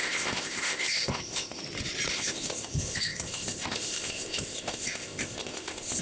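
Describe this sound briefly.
Heavy rain falling on a tent: a dense, irregular patter of drop impacts, with scattered louder single hits.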